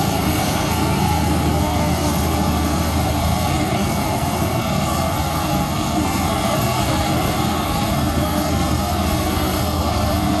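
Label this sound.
forage harvester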